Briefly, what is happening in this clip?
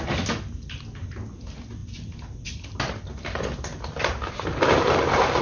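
Kitten lapping water at an electric cat drinking fountain: a run of soft, irregular clicks over the fountain's faint, steady running water.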